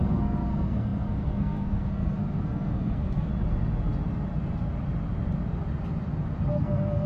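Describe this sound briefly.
BMC Condor bus engine running under way with a blown exhaust, heard from inside the saloon: a loud, steady low rumble with whining tones that slowly rise and fall.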